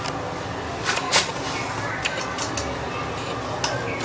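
Scattered small clicks and metallic taps of hand tools, pliers and a screwdriver, working wires and terminals on an electrical switch board, about eight in all, the loudest about one and a half seconds in, over steady background noise.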